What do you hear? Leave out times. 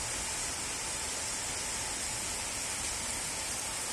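Heavy rain pouring steadily, a dense even hiss with no let-up.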